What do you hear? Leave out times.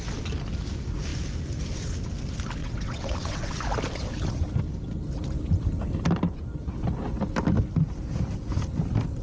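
Water sloshing and splashing as a person wades in a shallow pond and handles a fish trap and a plastic bag.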